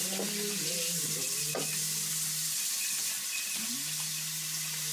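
Dog licking and smacking at sticky peanut butter, a wet, crackly lapping, with one sharp click a little under two seconds in, over a steady low hum.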